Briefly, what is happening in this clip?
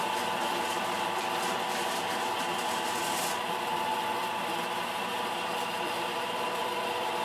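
CNC-converted Force International knee mill cutting a half-inch plate, its spindle and cutter running steadily through a 100-thou-deep pass: an even whine of several steady tones with a few faint clicks.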